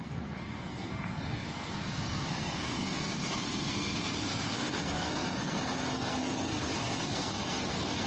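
GWR diesel multiple unit running into the platform, its engine and wheels rumbling as it draws close and passes. The noise grows louder over the first three seconds, then holds steady.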